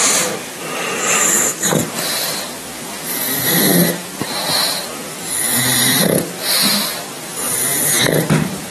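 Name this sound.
dog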